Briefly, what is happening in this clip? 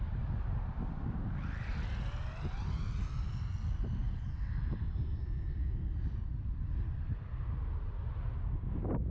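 Wind buffeting the microphone throughout.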